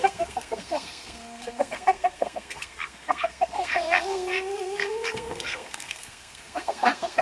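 A flock of chickens clucking, with several drawn-out calls; the longest, near the middle, is held for about two seconds and rises slightly in pitch.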